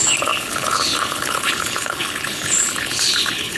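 Hot coffee being poured from a pour-over coffee carafe into a cup: a steady stream of liquid filling it.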